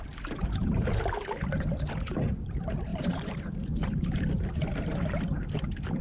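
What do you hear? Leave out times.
Canoe being paddled on calm water: paddle strokes through the water and water washing along the hull, with a few sharp knocks.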